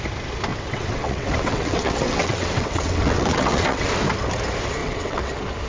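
Suzuki Jimny JB64 crawling slowly along a rough forest track, its small three-cylinder turbo engine a steady low rumble under many sharp crunches and clicks from the tyres rolling over gravel and debris.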